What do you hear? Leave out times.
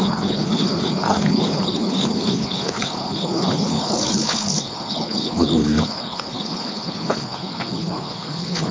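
Insects trilling in grassland.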